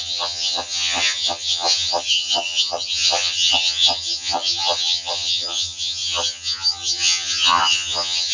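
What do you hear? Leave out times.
A group of newly hatched chicks peeping.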